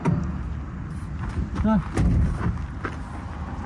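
Rear door of a Transit van swung shut with one loud bang about two seconds in, with a few lighter clicks of the handle and latch before it.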